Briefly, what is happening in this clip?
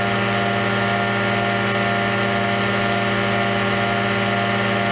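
Aerochute powered parachute microlight's engine and propeller running steadily in cruise flight, an even drone that holds one pitch.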